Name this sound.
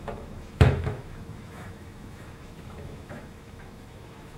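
mixing bowl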